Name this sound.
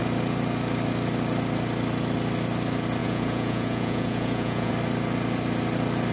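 small engine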